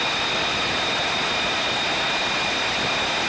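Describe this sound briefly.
Jet engine running steadily: an even rush with a high, steady whine.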